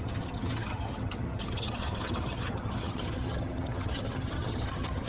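Aluminium foil wrapper unfolded by hand, crinkling in a run of irregular crackles, over a steady low hum.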